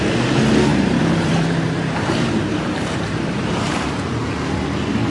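Shallow floodwater sloshing and splashing around feet wading through a flooded street, with wind buffeting the phone's microphone. A low steady hum sits underneath for about the first two seconds.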